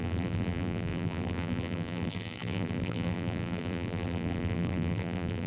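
Steady low rumble of wind on the microphone, with one sharp click a little under two and a half seconds in.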